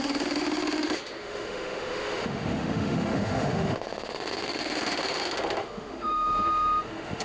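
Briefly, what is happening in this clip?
Cat hydraulic hammer on a Cat 297C tracked loader pounding concrete in rapid, even blows, in stretches broken by the loader's engine running on its own.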